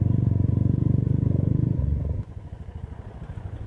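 Royal Enfield Bullet motorcycle's single-cylinder engine running with an even, fast beat, then dropping much quieter a little over two seconds in.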